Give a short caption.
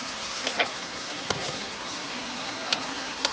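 Food sizzling on a hot pan: a steady frying hiss, with a few sharp taps of metal utensils.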